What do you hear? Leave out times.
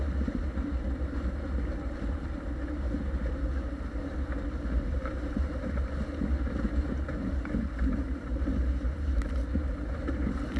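Wind buffeting the deck-mounted camera's microphone as a Paper Tiger catamaran sails fast, with water rushing and hissing along the hull.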